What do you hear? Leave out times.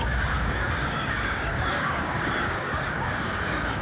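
Large flock of dark birds calling, many harsh calls overlapping without a break.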